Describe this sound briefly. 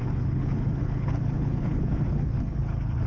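Snowmobile engine running steadily close to the microphone.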